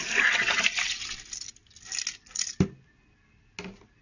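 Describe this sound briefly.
Wet washed rice poured into a rice-cooker pot of pandan coconut milk.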